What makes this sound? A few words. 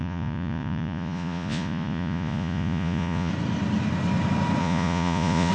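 freight train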